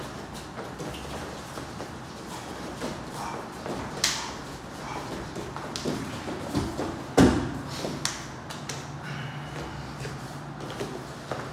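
Bare feet shuffling and slapping on a foam training mat, with a sharp slap a little before halfway and one heavy thud about two-thirds through as two bodies fall together onto the mat in a jumping scissor takedown.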